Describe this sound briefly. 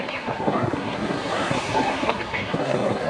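Indistinct voices of people talking.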